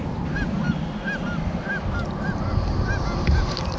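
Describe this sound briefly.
A goose honking, a quick run of about ten calls, each a short rise and fall in pitch.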